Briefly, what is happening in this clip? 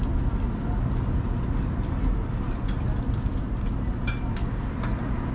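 Steady low rumble of road traffic.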